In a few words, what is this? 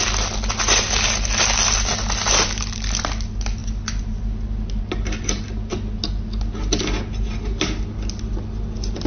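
plastic packaging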